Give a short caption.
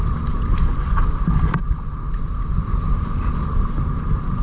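Sea-Doo Switch pontoon boat's engine running steadily at low speed.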